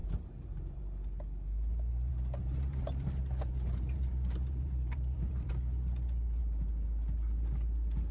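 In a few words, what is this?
SUV engine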